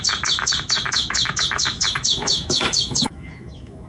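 A bird trilling: an even, rapid run of short high chirps, about five a second. It cuts off abruptly with a sharp click near the end, leaving faint room noise.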